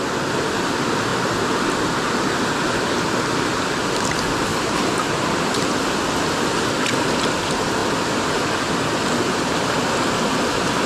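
Steady rush of a mountain river's current flowing close by.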